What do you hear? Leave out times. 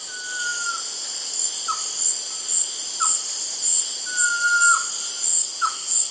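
Pavonine quetzal calling.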